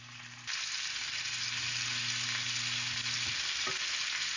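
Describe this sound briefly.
Chicken breasts with diced onion and peppers sizzling as they fry in a nonstick pan, with a few clicks of tongs against the pan.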